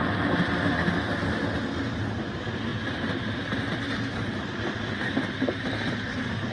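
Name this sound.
train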